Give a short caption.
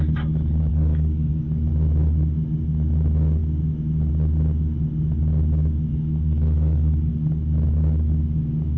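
Turboprop airliner's engines and propellers droning steadily, heard inside the cabin.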